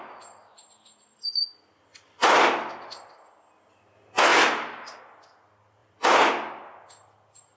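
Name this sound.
pistol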